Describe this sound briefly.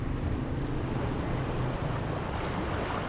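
Waves washing on the shore and wind on the microphone, with a low engine drone from passing ships.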